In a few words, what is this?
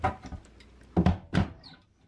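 wood knocks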